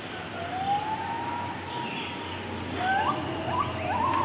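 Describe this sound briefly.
Gibbons calling from the forest.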